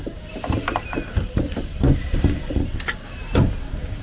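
Scattered light clicks and knocks of a snowmobile's twin carburetor being handled and turned over on a workbench, the sharpest about two seconds in and a few more towards the end.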